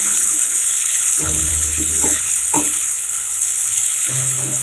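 Sliced shallots, bird's-eye chillies and chopped torch ginger flower sizzling quietly in oil in a wok while a spatula stirs them, with a few short scrapes of the spatula on the pan about two to three seconds in.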